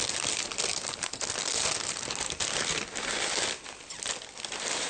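Plastic zip-top bag full of Fruity Pebbles cereal crinkling and rustling as it is handled and tipped, with one louder crackle nearly two seconds in.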